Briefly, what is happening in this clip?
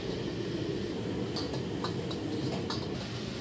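Steady rushing noise of high-pressure wok burners and kitchen extraction running in a commercial Chinese kitchen, with scattered metal clanks of a ladle against a wok as greens are stir-fried.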